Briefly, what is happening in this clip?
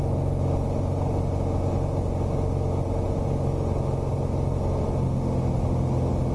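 Piper Arrow's four-cylinder Lycoming engine and propeller droning steadily in flight, a low, even hum.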